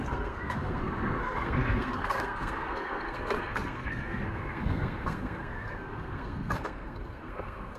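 Riding noise of a Zero 10X electric scooter on cracked asphalt: a steady rumble of tyres and wind on the microphone, with a few sharp clicks from bumps along the way.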